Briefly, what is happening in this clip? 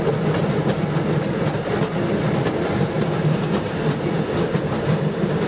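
Motorized railroad speeder car rolling steadily along jointed track, its wheels clacking over the rail joints with a few sharper clicks along the way.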